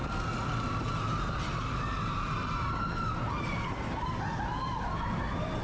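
Expedition Everest roller coaster train running on its track, a steady loud rumble mixed with wind noise, with wavering high-pitched tones rising and falling over it.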